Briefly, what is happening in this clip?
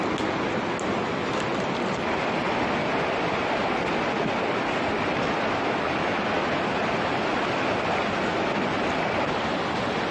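Steady rushing outdoor noise with no clear pitch.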